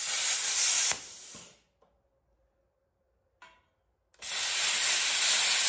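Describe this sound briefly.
Plasma cutter cutting steel, a loud, steady hiss of the torch's air and arc.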